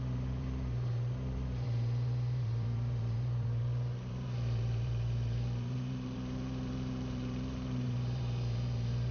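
Mini excavator's diesel engine running steadily, its note dipping and shifting a few times as the machine works.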